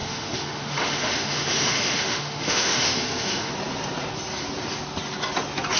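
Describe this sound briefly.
LED tube light assembly machine running: a steady machine hum under repeated short hisses and clicking, clattering metal parts.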